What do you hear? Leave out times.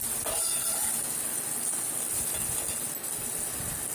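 A metal spoon scraping and clinking against a metal pot as it stirs a thick onion-tomato masala, over the steady sizzle of the mixture cooking.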